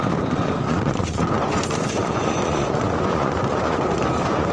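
Wind buffeting the microphone of a moving motorcycle, steady and loud, over the bike's engine and road noise, with a faint steady high whine.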